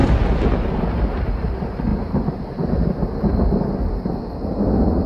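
A deep, rolling rumble, loud at the start and slowly dying away, with a hiss on top that fades out about a second in.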